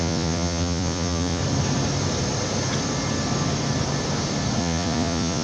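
Steady running noise of an automatic tool-change CNC wood router and its shop machinery: a constant low hum with hiss over it, without clear strokes or changes.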